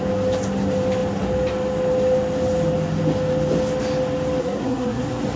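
Running noise inside a Kintetsu 22000 series limited-express car as it comes in to stop at a station: a steady low rumble with a steady whine over it.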